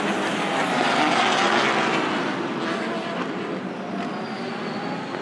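A pack of endurance race cars running past together, a dense mix of many racing engines at high revs that fades steadily as the field moves away.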